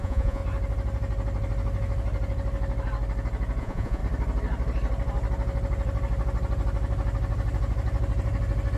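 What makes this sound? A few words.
boat engine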